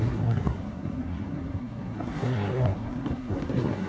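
Wind buffeting the microphone in uneven gusts, over a steady low hum from a motor.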